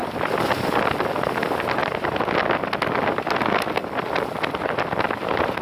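Wind buffeting the microphone of a camera carried on a moving vehicle, a steady rushing noise with frequent crackles, over the vehicle's road noise.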